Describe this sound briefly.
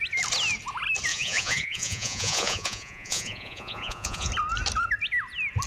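Dry sticks and twigs being snapped by hand among crunching dry leaves.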